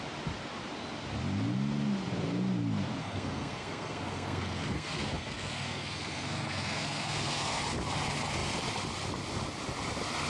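A 4x4 camper van's engine revving twice, each time rising and falling in pitch, then running steadily, with wind rushing on the microphone.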